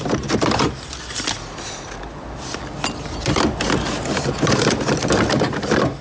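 A hand rummaging through a cardboard box of old bric-a-brac, with small wooden and metal objects knocking and clinking against each other in irregular short clatters. The sharpest knocks come about three and a half seconds in and again near the end.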